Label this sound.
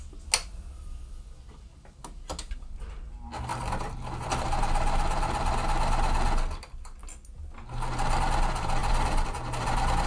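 sewing machine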